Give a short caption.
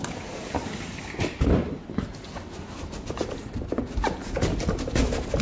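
Large corrugated cardboard shipping box being handled and opened by hand: cardboard rubbing and scraping with scattered knocks.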